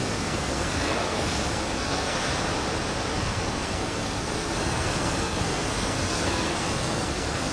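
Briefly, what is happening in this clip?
Ocean surf making a steady, even rushing noise, with no separate wave crashes standing out.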